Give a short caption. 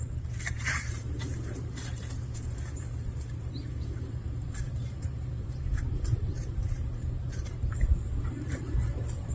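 Outdoor ambience: a steady low rumble with scattered faint bird chirps and occasional small clicks and rustles.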